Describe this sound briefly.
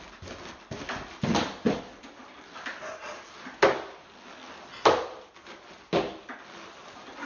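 A wooden board knocking against the floor as a person in boots hops and twists on it.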